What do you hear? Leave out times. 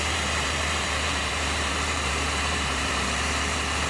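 Six-cylinder Hyundai timber truck's diesel engine running steadily and loudly while the truck is bogged to the axle in mud.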